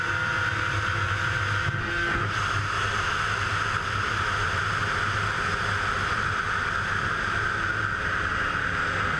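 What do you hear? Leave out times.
Yamaha snowmobile engine running steadily at low revs.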